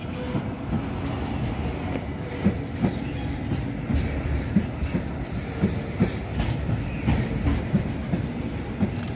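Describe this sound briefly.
A slow freight train of tank wagons pushed by a PKP Cargo SM42 diesel-electric shunting locomotive, coming steadily closer and louder.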